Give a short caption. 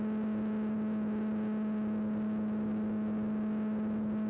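Radio-controlled helicopter's motor and rotor running at a constant speed in flight, heard as a loud, steady hum with a whine that never changes pitch.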